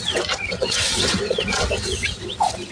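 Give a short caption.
Francolin chicks cheeping and chirping with many short calls, with louder rustling bursts of dry soil and grit as they scratch and peck in the dirt.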